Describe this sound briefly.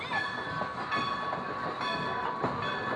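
Open-air passenger car of a steam train rolling along the track: a steady rumble with irregular clicks and clacks from the wheels over the rail joints.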